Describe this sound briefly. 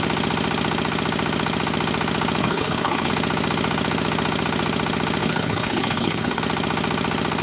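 A small belt-driven rice hulling mill running steadily while it mills paddy fed from its hopper.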